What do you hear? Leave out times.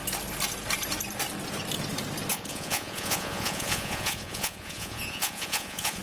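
Steel seeder unit of a draft-animal toolbar rolling over sandy ground.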